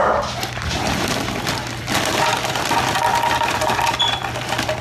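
Crushed hot Cheeto crumbs being stirred inside a plastic blender jar with the motor off: irregular light scraping and tapping, after a short loud sound right at the start.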